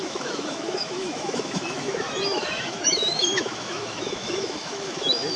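Pigeons cooing over and over, with higher bird chirps around the middle.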